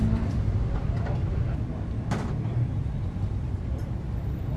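Steady low rumble of road traffic, with clinks of ceramic bowls and metal utensils being handled at a noodle stall counter, the sharpest about two seconds in.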